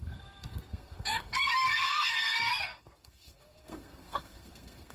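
Booted bantam rooster crowing once, a loud crow of about a second and a half that drops in pitch at the end. Softer calls come just before it and faint clucks follow.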